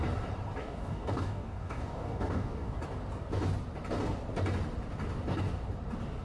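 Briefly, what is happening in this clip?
Train running, heard from aboard the carriage.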